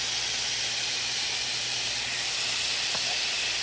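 Marinated beef short ribs sizzling steadily on a hot George Foreman grill plate, with one light click about three seconds in.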